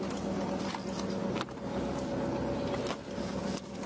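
Fishing boat's engine running with a steady hum, with scattered clicks and knocks as crabs are handled and sorted by hand.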